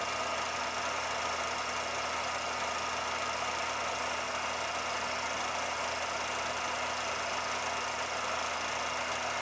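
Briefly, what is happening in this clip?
Steady machine-like whirring with a constant hum and hiss that never changes; no sound of the pottery work itself.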